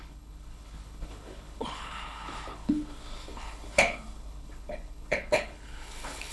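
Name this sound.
liquid pouring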